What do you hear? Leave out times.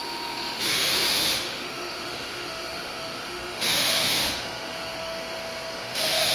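Surface grinder grinding metal rings on a magnetic chuck.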